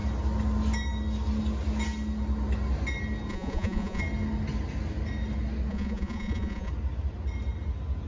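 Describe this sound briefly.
Union Pacific freight train drawing near and passing: a steady low rumble of the diesel locomotives grows louder.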